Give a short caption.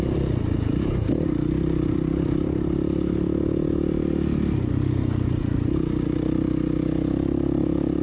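Yamaha 250 single-cylinder off-road dirt bike engine under hard riding, its pitch rising and falling again and again as the throttle is opened and closed.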